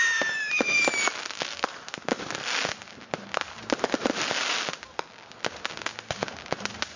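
Fireworks going off: a whistling firework with a falling pitch at the start and a second, higher whistle about half a second in, then many sharp bangs and stretches of crackling.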